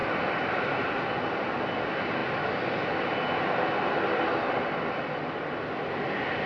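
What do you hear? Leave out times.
Airbus A330-200's Rolls-Royce Trent 700 turbofan engines running at taxi power, a steady jet engine noise.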